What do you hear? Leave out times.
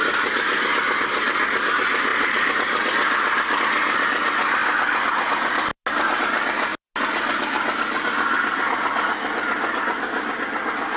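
Diesel-hauled passenger train of a GE U34CH pulling away: a steady rumble of running gear, wheels clicking over rail joints.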